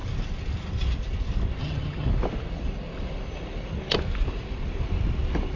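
Wind rumbling on the microphone of a moving bicycle, with the bike and its wire handlebar basket rattling over a concrete road and a few sharp clicks, the loudest about four seconds in.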